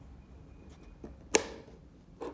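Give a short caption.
Hands moving plastic knife handle scales and a walnut board about on a wooden bench, with scattered rubs, scrapes, light knocks and a pen marking the wood.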